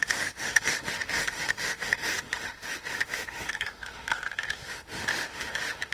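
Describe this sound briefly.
Hand saw cutting through a fallen conifer log with quick, continuous rasping strokes.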